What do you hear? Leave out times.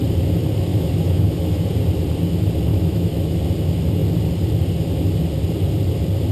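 Steady rush of airflow over a DG-1000 glider's canopy and fuselage, heard from inside the cockpit: a loud, even rumble, mostly deep, that stays unchanged throughout.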